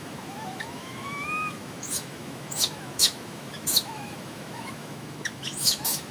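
Infant long-tailed macaque giving a series of short, high squeaks, a few at first and then coming quickly near the end as it pulls away from its mother.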